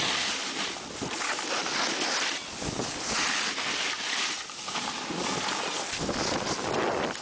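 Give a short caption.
Wind buffeting the camera microphone while a snowboard slides and scrapes over chopped-up snow on a fast run. The rushing hiss swells and fades in irregular surges.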